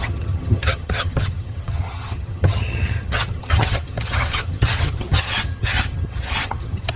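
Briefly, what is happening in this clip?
Metal palette knife scraping and dabbing texture paste across a thin Bible page.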